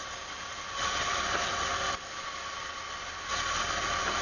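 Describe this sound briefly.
Large bandsaw running and cutting rubberwood boards pass after pass.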